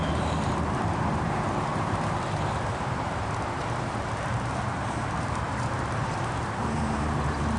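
Motor vehicle engine running, a steady low hum under a haze of outdoor noise; a deeper, stronger engine note comes in about seven seconds in.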